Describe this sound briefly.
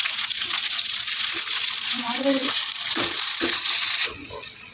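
Sliced onions sizzling in hot oil in an iron kadhai (wok), with a steady frying hiss and a few scrapes and taps of a perforated metal spoon stirring them.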